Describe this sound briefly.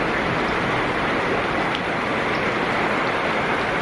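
Steady rain falling on wet pebbles, puddled gravel and paving slabs: an even, unbroken hiss.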